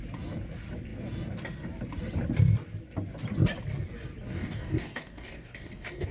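Antique stationary gas engine running slowly: a low rumble with mechanical clicking, and a few heavy thumps about a second apart near the middle.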